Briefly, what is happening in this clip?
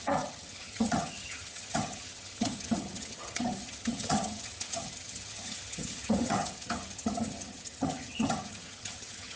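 Sliced onions sizzling in hot oil in a non-stick frying pan, with a wooden spatula stirring them and knocking against the pan again and again.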